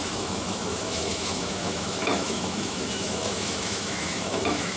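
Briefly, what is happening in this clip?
Pot of tamarind kuzhambu boiling hard, a steady bubbling hiss.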